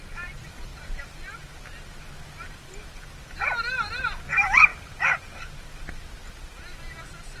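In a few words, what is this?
dog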